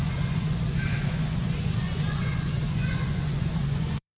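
A bird repeating a short, high, falling chirp about four times over a steady low hum and a constant thin high whine. The sound cuts out completely for a moment near the end.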